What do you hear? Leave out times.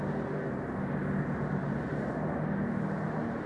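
Dark ambient drone: a steady, muffled wash of rumbling noise with low sustained tones that fade in and out.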